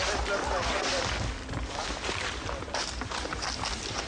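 Footsteps and rustling of a file of people walking along a forest trail carrying loads, with faint voices in the first second or so.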